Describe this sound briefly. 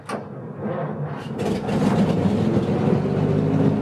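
A couple of clicks.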